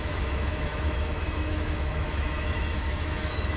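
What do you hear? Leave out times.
Covered hopper cars of a CSX freight train rolling past: a steady heavy rumble of steel wheels on rail, with a few sharp clicks.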